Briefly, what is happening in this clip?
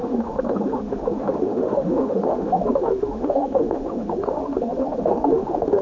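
Muffled underwater ambience: a steady, dense bubbling and gurgling of water with no high sounds in it.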